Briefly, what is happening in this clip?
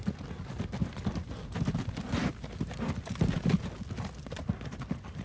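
A horse-drawn wooden wagon rolling along: hooves clip-clopping over a steady low rumble of the wheels, with constant irregular knocks and rattles.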